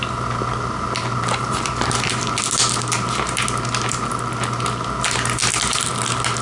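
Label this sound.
candy wrapper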